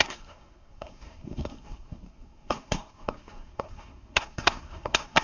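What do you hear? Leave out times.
Springfield XD(M) pistol fired rapidly in quick pairs of shots on a practical-shooting stage, with short pauses as the shooter moves between positions.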